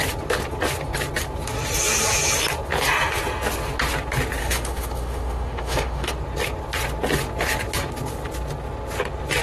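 A tarot deck being shuffled by hand: faint, irregular soft clicks and slaps of cards, with a short hiss of cards sliding together about one and a half seconds in.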